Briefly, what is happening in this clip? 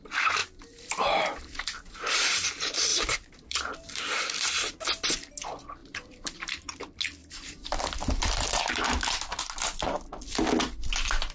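Close-miked eating of cooked red snow crab: shell crackling and crunching, meat torn from the shell, and chewing, in many quick crackles broken by a few longer, louder stretches of noise.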